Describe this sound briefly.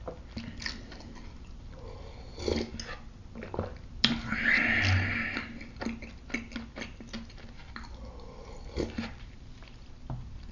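A person chewing food close to the microphone, with many small mouth clicks and a few louder, longer mouth noises.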